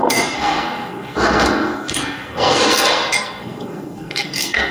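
Kitchen handling at a countertop blender: two short breathy hisses, then a few light plastic clicks near the end as the blender jar's lid is handled.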